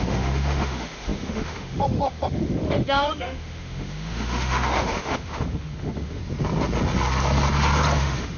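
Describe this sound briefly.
Jeep Wrangler engine revving in three pushes as it crawls over a rock ledge, the pitch rising and falling with each push.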